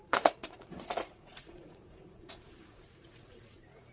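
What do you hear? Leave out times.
Thin titanium panels and strips of a folding wood stove clicking and clinking as they are slotted together by hand, in scattered sharp metallic taps.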